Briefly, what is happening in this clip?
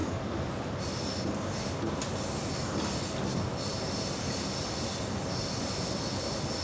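Interior running noise of a Sydney Trains H set (OSCAR) double-deck electric train: steady rumble and rattle of the carriage on the rails.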